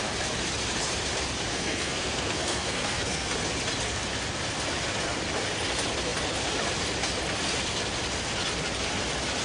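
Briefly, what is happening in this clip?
Freight train of tank cars and covered hoppers rolling past at a steady speed: the continuous, even noise of steel wheels running on the rails.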